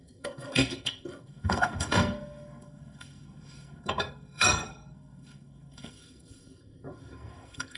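A few sharp clicks and knocks, then a microwave oven humming steadily for about four seconds as it reheats a container of rice, with another sharp click partway through. Faint clinks near the end.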